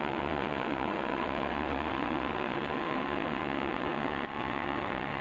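Engines of a field of racing karts running at speed round the circuit, a steady, loud, high engine drone.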